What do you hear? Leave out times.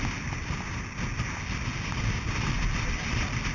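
Vehicle cabin noise while driving on a sand-covered road: a steady low rumble from engine and tyres with a hiss over it.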